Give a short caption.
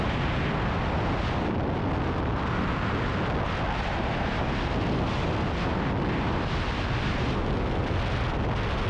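Freefall airflow blasting over a skydiver's helmet-camera microphone: a loud, steady rush of wind.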